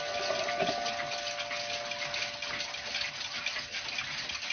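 East German Glashütte mantel clock's chime ringing out after striking, its tones fading away over about the first second and leaving a faint hiss.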